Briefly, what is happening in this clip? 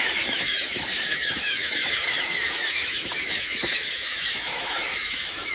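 Forest ambience: a dense chorus of high chirping.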